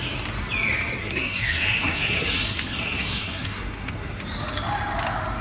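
Motors of a radio-controlled long-reach CAT 320D model excavator whining as the long arm swings out and lowers. The high whine holds a pitch and then jumps to another pitch several times over about three seconds, over a steady low hum.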